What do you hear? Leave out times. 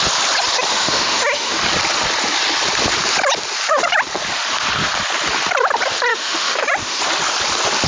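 Steady rush of fast-flowing creek water over logs and debris.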